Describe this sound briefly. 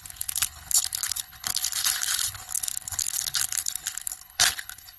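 Plastic shrink wrap being torn and peeled off a Blu-ray case, crinkling in irregular bursts with sharp crackles.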